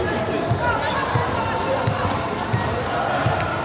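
A volleyball bounced repeatedly on the hard court floor: about six dull thumps roughly two-thirds of a second apart, over arena crowd chatter.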